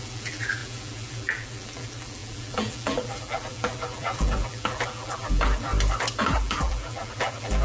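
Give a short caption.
Spoon scraping and clattering against a frying pan as shrimp and crab paste are moved around and sizzle in oil.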